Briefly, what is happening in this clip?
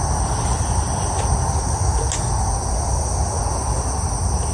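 Steady high-pitched trilling of insects.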